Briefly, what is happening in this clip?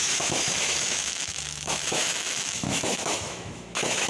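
Fireworks display: a rapid volley of bangs and pops from aerial shells bursting, with crackling stars hissing between them.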